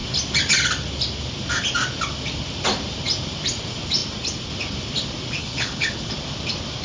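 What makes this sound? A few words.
parrotlet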